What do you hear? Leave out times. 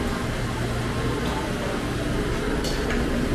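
Street ambience dominated by a steady low hum of vehicle engines and traffic.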